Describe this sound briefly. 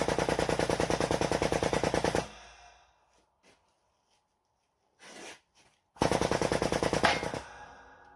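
Air-over-hydraulic jack on a shop press.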